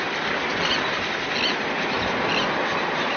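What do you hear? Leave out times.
Steady outdoor noise of wind and water.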